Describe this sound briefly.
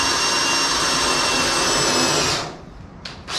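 Power drill driving self-tapping screws through sheet steel.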